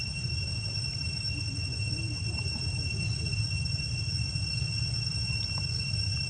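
Steady high-pitched drone of cicadas, two unbroken tones held throughout, over a low rumble.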